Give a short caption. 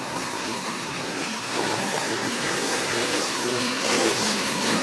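Neuton battery electric lawn mower running as it is pushed across grass.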